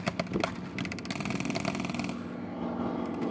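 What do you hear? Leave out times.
A propeller airplane makes two low passes overhead, its engine note falling in pitch as it goes by each time. Under it an armoured vehicle's engine runs steadily, with scattered sharp cracks of blank gunfire.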